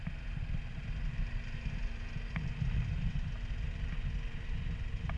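Wind buffeting the microphone, with a faint steady hum and a couple of sharp clicks from handling or footsteps, one about halfway through and one near the end.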